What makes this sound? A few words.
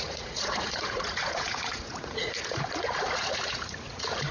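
water splashing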